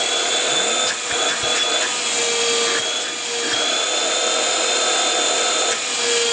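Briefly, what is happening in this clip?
A NOVETE cordless handheld wet and dry vacuum cleaner running with a steady high motor whine.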